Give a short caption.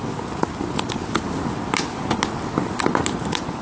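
Campfire crackling: sharp, irregular pops from the burning wood over a low, steady rush of the flames.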